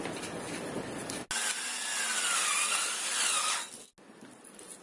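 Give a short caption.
Hands seasoning raw chicken fillets on a plate with ground black pepper: soft rustles and light ticks.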